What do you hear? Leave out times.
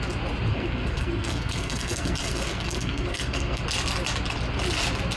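Foil trading-card pack crinkling and being torn open by hand.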